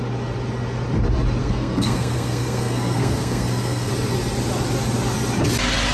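Green sand flaskless molding machine running with a steady low hum while the finished sand mold is pushed out, with two short knocks in the first half. Near the end the sound cuts abruptly to a louder hiss.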